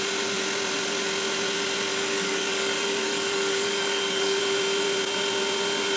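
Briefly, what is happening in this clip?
Makera Z1 desktop CNC spindle running with a steady high whine while a 90-degree chamfer bit cuts along the edges of a wooden block, over an even rushing hiss.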